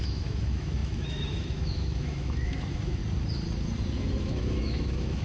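Long-tailed macaque chewing and smacking on a ripe mango, over a steady low rumble. A short, high, falling chirp repeats every second or two.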